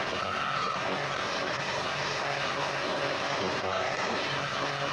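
Super stock pulling tractor's turbocharged engine running loud and steady under power on the pulling track.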